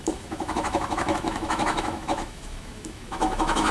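A coin scratching the scratch-off coating from a paper lottery scratch card, in two runs of rapid strokes with a short pause between them.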